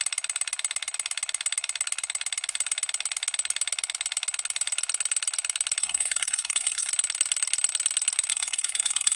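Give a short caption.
Small model hot-air Stirling engine running fast.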